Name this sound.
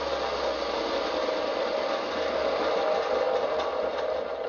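bench grinder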